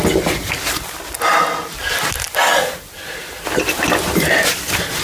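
A caver breathing hard in short gasps while crawling through a tight lava tube, with a couple of sharp knocks.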